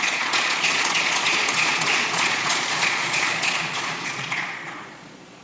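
Applause from members of a legislative chamber: many hands clapping together, dying away about four and a half seconds in.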